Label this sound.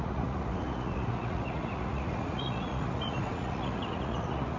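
traffic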